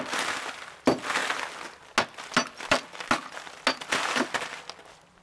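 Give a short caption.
A used glass-furnace crucible, with glass still fused inside it, being smashed apart by repeated blows from a long-handled tool.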